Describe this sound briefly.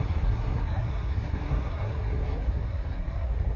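Jet engines of an Airbus A320 spooling up to takeoff thrust.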